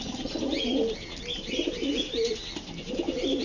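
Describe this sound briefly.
Racing pigeons cooing in their loft, a low warbling coo going on and on.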